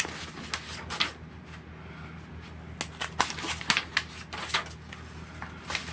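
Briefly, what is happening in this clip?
Pages of a printed paper instruction manual being turned and handled by hand.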